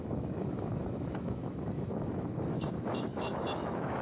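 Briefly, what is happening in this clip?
Wind rushing over the microphone on a moving motorcycle, with road and vehicle noise underneath.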